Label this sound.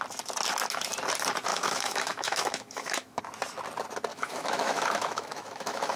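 plastic bag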